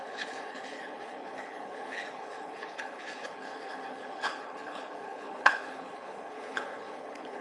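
Cardboard packaging handled by hands: a few scattered soft clicks and taps, the sharpest about three-quarters of the way in, over faint steady room tone.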